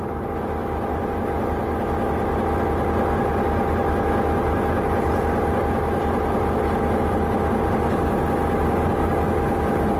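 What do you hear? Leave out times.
Diesel engines of Sri Lanka Railways Class M6 locomotives running.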